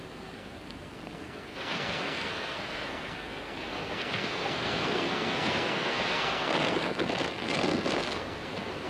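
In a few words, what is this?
wind noise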